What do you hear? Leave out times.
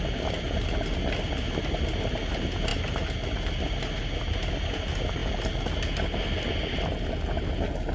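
Steady bubbling boiling sound for a toy cooking pot on a toy stove, even throughout.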